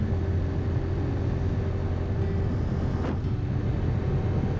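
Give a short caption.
Motorbike engine running steadily at cruising speed, heard from on board the moving bike.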